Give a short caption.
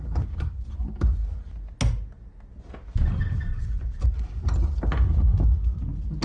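Metal clicks and knocks of a 6 mm Allen key working the tight bolts of a Nissin brake caliper clamped in a bench vise, as the bolts are cracked loose.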